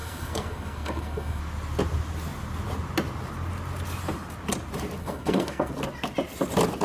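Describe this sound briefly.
Irregular knocks, clicks and rustling as hands work an engine mount into place in a car's engine bay, shifting parts and hoses.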